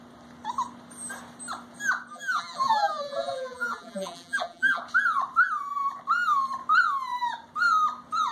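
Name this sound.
puppy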